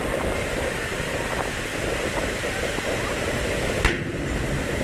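An aerial firework shell bursting with a single sharp boom about four seconds in, over a steady background noise.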